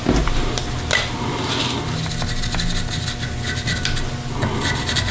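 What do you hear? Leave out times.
Small steel parts handled at a bench vise: scattered sharp clicks and taps.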